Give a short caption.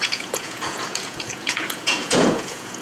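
Small clicks and rustles of someone eating at a table, handling food and tableware.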